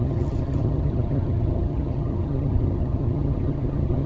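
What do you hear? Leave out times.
Emirates Airbus A380's jet engines at taxi power: a steady low drone with a few steady hum tones, unchanging in level as the aircraft rolls past.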